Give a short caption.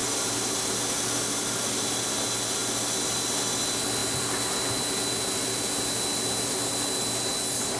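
Metal lathe running, a steady mechanical hum and hiss while the tool cuts the spinning workpiece.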